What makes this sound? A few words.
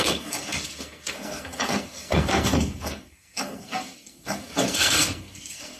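knocking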